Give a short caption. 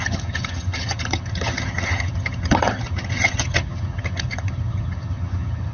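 Hands handling packaging in a boxed doorbell kit.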